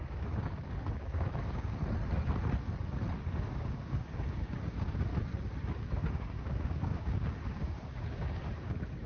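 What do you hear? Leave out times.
Steady rushing noise of the Sealdah Duronto Express running at speed.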